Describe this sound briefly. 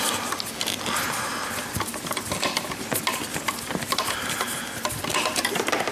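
Screwdriver loosening the side terminal screws of a duplex wall outlet to free the wires: irregular small metallic clicks and ticks of the screw, tool and wires being handled.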